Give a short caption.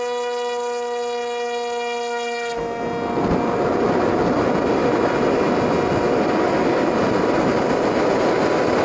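Onboard sound of a Delta Speed XS RC flying wing. Its motor and propeller whine steadily at low speed.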